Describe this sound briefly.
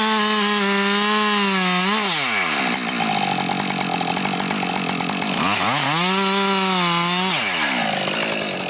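Husqvarna 550 XP Mark II two-stroke chainsaw running and cutting through ash logs. The engine note rises and falls several times as the saw is revved and bears into the wood.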